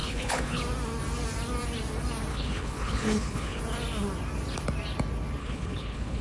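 Honeybees buzzing as they fly in and out of a small hole in a boat's hull that serves as their hive entrance.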